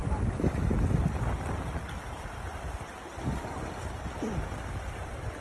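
Mountain river rushing steadily, with wind buffeting the microphone, strongest in the first couple of seconds.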